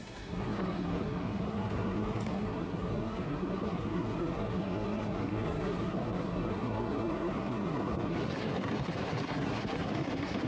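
A Jeep cruising on a paved road: steady engine and tyre noise heard inside the cab. About eight seconds in it turns to a louder rush of wind and tyre noise from outside the vehicle.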